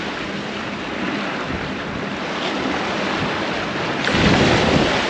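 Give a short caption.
Small waves breaking and washing up a pebble beach.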